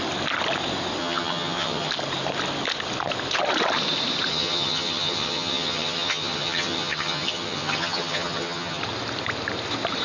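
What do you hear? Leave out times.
Hands digging and groping in wet mud for mussels: sloshing and squelching, with scattered sharp splats of mud and water over a steady wet hiss.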